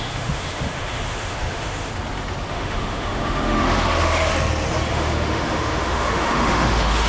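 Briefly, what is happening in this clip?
Road vehicles passing one after another on a wet road, each swelling and fading with tyre hiss and engine rumble, about six pass-bys in all.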